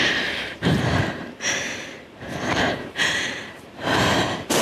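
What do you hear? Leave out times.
A woman breathing hard in ragged, uneven gasps, with a few short silent pauses between them.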